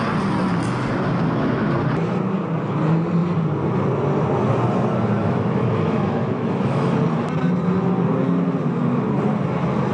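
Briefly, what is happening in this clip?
Engines of several banger racing cars running hard together, their pitch rising and falling as the drivers rev and lift.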